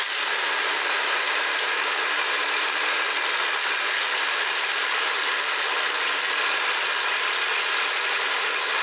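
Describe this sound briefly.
A John Deere 3050 tractor's diesel engine running steadily under load while driving a hedge cutter whose flail head chops through hedge branches, giving a continuous engine drone mixed with rattling, crackling cutting noise.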